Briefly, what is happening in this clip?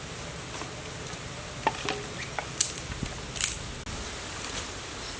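Dry twigs snapped by hand as kindling for a small wood fire: a series of sharp cracks in two bunches.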